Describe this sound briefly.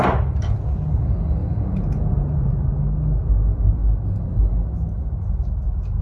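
Small metallic clicks and taps as clarinet keys and a screwdriver are handled during key fitting, over a low steady hum.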